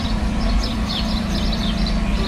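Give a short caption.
Small birds chirping in the garden: many short, high chirps scattered throughout, with a couple of softer sliding calls. A steady low hum lies underneath.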